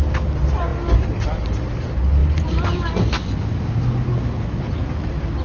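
Low, uneven wind rumble buffeting the microphone outdoors, with a few brief, indistinct voice sounds.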